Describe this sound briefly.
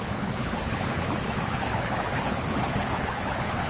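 Steady rushing water: an even, unbroken hiss that holds at one level throughout.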